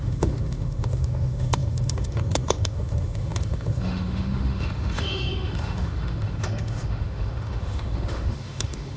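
Wood fire in a mud stove crackling, with sharp pops scattered through a steady low rumble.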